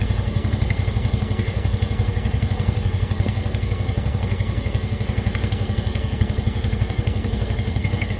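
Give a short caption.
An engine running steadily at an even idle, a low constant hum with no change in speed.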